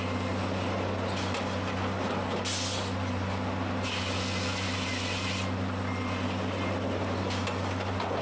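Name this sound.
machinery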